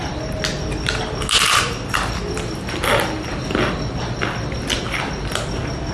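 Crisp roasted masala papad being bitten and chewed: a run of dry crunches, the loudest about a second in.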